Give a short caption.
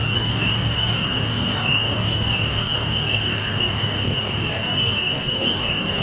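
Steady hiss of rain with a few scattered drips, under a continuous high-pitched animal chorus: many small calls merging into one unbroken high tone.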